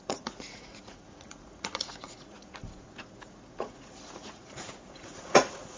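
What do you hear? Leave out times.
A person chewing a mouthful of ramen noodles close to the microphone, with many small, irregular wet mouth clicks.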